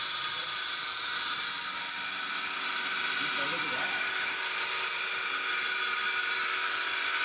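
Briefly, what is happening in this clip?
A milking machine's vacuum pump running steadily with a loud, high hiss and whine.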